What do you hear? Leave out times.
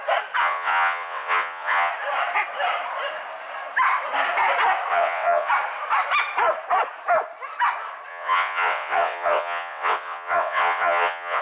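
A pack of boar-hunting dogs barking and yelping together without a break, many voices overlapping.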